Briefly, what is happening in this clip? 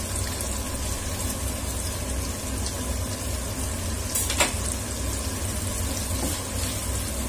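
Paneer cubes frying in melted butter in a pan, a steady sizzle, over a low steady hum.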